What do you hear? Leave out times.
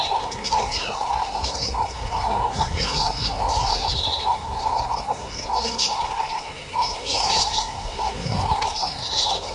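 Birds calling in open savanna.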